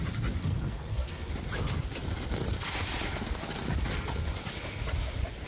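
A small mob of sheep and a Kelpie-Koolie cross working dog moving over sandy ground: irregular scuffing hoof and paw steps over a low rumble, with a short hiss about two and a half seconds in.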